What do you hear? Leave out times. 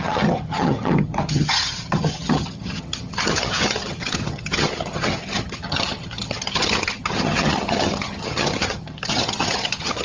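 Plastic snack packets rustling and crinkling as they are handled and packed into a plastic drawer, with frequent light knocks and clicks of items being set down.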